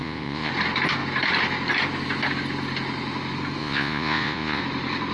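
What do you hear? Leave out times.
Backhoe loader's diesel engine running steadily, its pitch shifting now and then as the digger works. Over it, the steel bucket scrapes and clatters through soil and broken concrete, with several sharp clatters.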